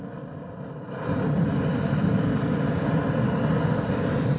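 MSR Pocket Rocket 2 canister gas stove flaring up about a second in, then burning at high flame with a loud, steady rushing noise.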